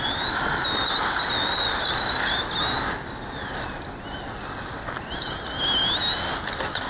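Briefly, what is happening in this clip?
Brushed electric motor and drivetrain of a 1/18-scale FS Racing short course RC truck whining as it drives on concrete, the whine rising and falling with the throttle over tyre noise.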